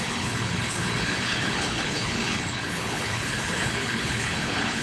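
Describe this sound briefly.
Tank cars of a Norfolk Southern crude oil train rolling past: a steady rumble of steel wheels on rail with a faint high wheel squeal.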